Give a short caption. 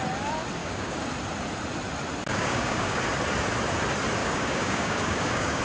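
Whitewater rapids of the Potomac River rushing over rock.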